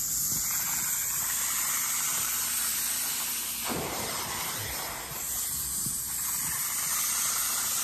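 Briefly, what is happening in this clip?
Hot-water extraction upholstery tool spraying and vacuuming a fabric sofa cushion.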